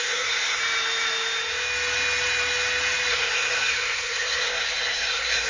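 Dremel rotary tool running at speed with a steady high whine, its bit grinding a bevel into a small EVA foam disc.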